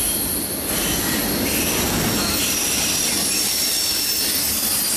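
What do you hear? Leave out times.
Doublestack container freight train rolling past close by.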